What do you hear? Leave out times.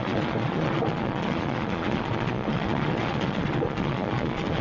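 Electric pallet stacker working.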